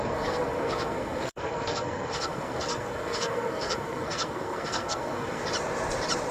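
Peregrine falcon chick peeping: short, high chips about twice a second, faint over a steady hum, with one louder chip near the end.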